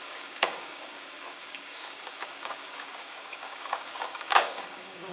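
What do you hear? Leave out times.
A few sharp knocks and scattered light clicks over a steady background hiss.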